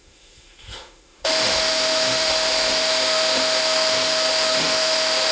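Vacuum cleaner switched on abruptly a little under one and a half seconds in, then running steadily with a constant whine over its rushing noise.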